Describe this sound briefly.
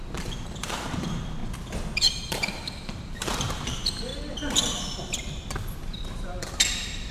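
Badminton play in a large, echoing sports hall: repeated sharp racket strikes on the shuttlecock.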